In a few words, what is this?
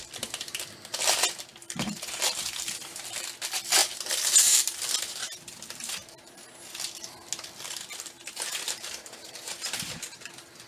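card pack wrapper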